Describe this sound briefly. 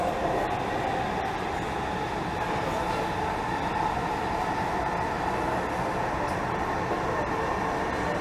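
Dubai Metro train running at speed on its elevated line, heard from inside the carriage: a steady rumble of wheels and running gear with a faint whine through it.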